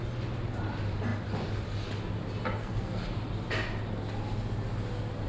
Ln., Sec., Wenhua Rd. - Walking through the traditional market
Walking through the traditional market
Binaural recordings, Sony PCM D50